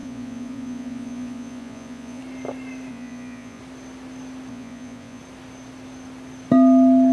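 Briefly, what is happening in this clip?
Crystal singing bowl ringing with one low, pure tone that wavers in a slow pulse as it fades.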